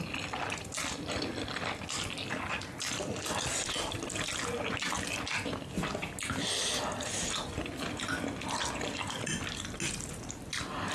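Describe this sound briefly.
Close-up mouth sounds of eating spicy instant noodles: wet chewing and slurping, with many short, sticky clicks and smacks coming irregularly.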